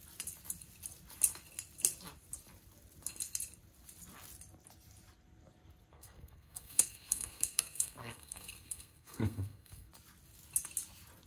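Plastic needles of a small artificial Christmas tree rustling and crackling in quick, irregular scratchy clusters as a kitten paws and pushes through the branches, with one soft thump late on.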